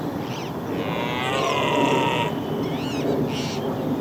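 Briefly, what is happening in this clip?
Red deer stag roaring in the autumn rut: a run of about six deep, drawn-out roars one after another.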